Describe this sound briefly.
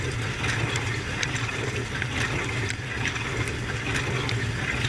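Dishwasher running its wash cycle, heard from inside the tub: a steady low hum from the circulation pump under the constant hiss and splashing of water jets from the spray arm striking the racks, dishes and steel walls.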